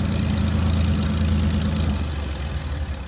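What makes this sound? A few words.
aircraft engine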